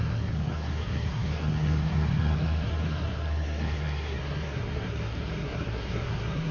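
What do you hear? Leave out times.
Hot air rework station blowing steadily as a flashed 8-pin BIOS chip is soldered back onto a laptop motherboard: a steady low hum.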